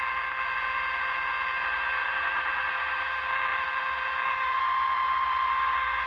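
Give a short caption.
A Zenith tube radio's speaker giving out a signal generator's steady test tone over hiss while the set is being aligned on the broadcast band.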